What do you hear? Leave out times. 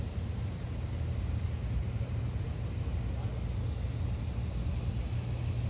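Light aircraft's piston engine and propeller running steadily at cruise power, heard from on board the plane.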